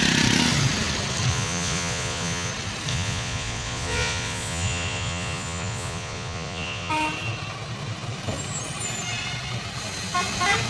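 Heavy 12-wheel lorry's diesel engine pulling slowly at low revs as it rounds a wet hairpin bend, with a hiss of tyres on the wet road at the start. Several short horn toots sound in the middle and later part.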